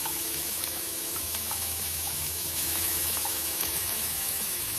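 Butter and olive oil sizzling steadily in a stainless steel sauté pan as diced bell peppers are tipped in from a bowl and pushed out with a spatula, with a few light clicks and taps.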